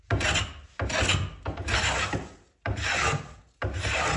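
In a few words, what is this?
hand plane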